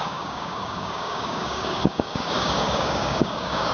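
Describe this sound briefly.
Dual-carriageway traffic: lorries and cars passing below, a steady rush of tyre and engine noise.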